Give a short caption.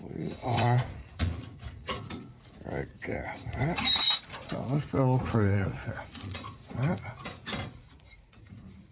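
Gloved hands handling and uncoiling pilot tubing at a gas valve.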